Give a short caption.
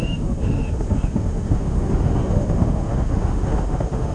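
Wind buffeting the microphone in flight, the loudest sound throughout, with a paragliding variometer beeping in short high tones that step up and down in pitch, signalling that the glider is climbing in rising air.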